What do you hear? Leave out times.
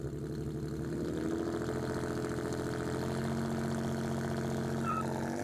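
A 2014 Ford Mustang's 3.7-litre V6, with long-tube headers, an H-pipe and a muffler delete, idles with a choppy, pulsing note from its ghost cam tune.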